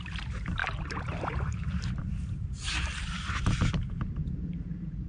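Kayak paddle strokes: water splashing and dripping off the paddle blade, with the loudest splash about two and a half seconds in, then easing off. A steady low rumble lies underneath.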